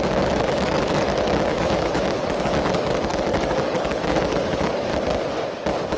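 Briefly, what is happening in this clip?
Consumer (category 2) fireworks finale.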